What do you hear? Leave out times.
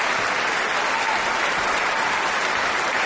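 A large audience applauding, a steady dense clapping that carries on without a break.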